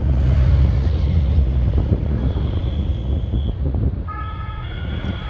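Wind buffeting the microphone and the low rumble of a motorcycle passing close by, fading after the first couple of seconds. In the second half a thin high steady tone sounds, followed by a brief horn-like chord.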